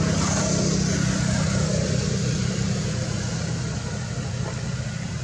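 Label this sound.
car engine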